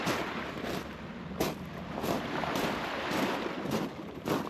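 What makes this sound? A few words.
footsteps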